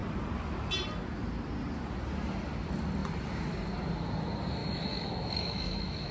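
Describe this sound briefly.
Steady road-traffic noise with a low hum underneath.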